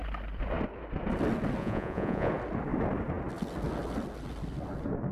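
Loud, continuous rumbling noise with a rain-like hiss, like a thunderstorm.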